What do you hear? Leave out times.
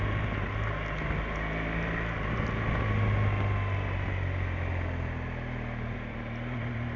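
Motorcycle engine as heard by its rider, the revs rising and falling again and again as it is ridden through the bends.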